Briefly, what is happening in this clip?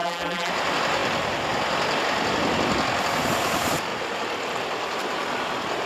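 Mercedes-Benz Unimog U 4023's four-cylinder diesel engine running at low speed as the truck crawls over rocks through a shallow stream, mixed with the stream's rushing water.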